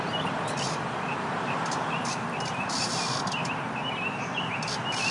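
Cicada giving short high buzzing distress calls as a small dog worries it, two of them about half a second long, the rest briefer. Under them runs steady outdoor background noise with small birds chirping.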